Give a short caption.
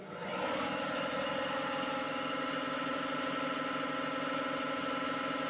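Westward 13-gallon belt-drive air compressor switched on.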